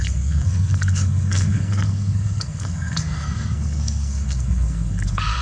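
Biting and chewing of crunchy food close to the microphone: scattered small crunches and clicks, over a steady low hum, with a brief rustle near the end.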